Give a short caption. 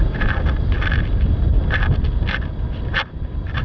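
Wind buffeting an outdoor camera microphone in uneven gusts, with many scattered sharp clicks and faint steady high tones underneath; the electric bike itself is quiet.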